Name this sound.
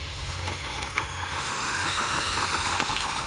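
RC car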